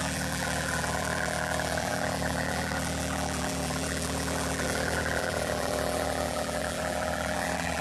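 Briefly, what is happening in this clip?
Small petrol engine of a knapsack power sprayer running steadily under load, driving the pump that sprays weed killer through the lance.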